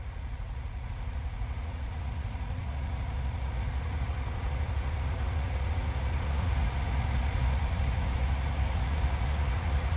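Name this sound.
airplane engine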